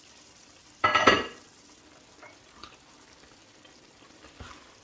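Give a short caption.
Bulgur pilaf sizzling softly in a pot as it is stirred with a wooden spoon.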